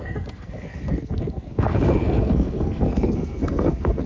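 Tennis ball struck by rackets in a doubles rally, a few sharp hits. About two seconds in, a loud rumbling of wind on the microphone sets in suddenly.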